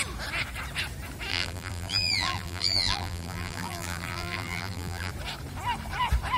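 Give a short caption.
A flock of gulls calling now and then.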